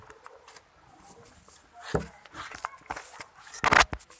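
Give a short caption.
Handling noise of a homemade selfie-stick tripod being fitted together.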